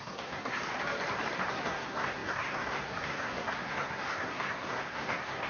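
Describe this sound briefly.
Loud applause from a group of people, breaking out all at once and holding steady.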